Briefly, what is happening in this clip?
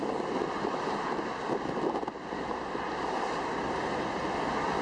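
Steady rushing noise of a moving jeepney ride: engine and road noise mixed with wind on the microphone, with no breaks.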